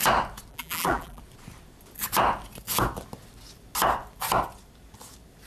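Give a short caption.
Chinese cleaver chopping potatoes and vegetables on a camphor-wood cutting board: a long series of irregular knocks.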